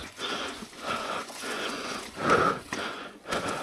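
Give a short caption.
A mountain biker breathing hard in repeated heavy gasps while riding, over a steady rush of tyre and trail noise.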